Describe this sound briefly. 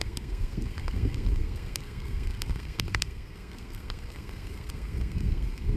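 Heavy rain on a flooded street: drops tick sharply and irregularly on the camera, cars hiss through the standing water, and a low rumble swells and fades several times.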